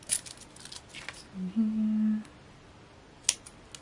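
Scissors snipping through a sheet of foam adhesive pads, a few short cuts, chopping it into smaller pieces. A short hummed 'mm' from a voice comes about halfway, and a sharp click near the end.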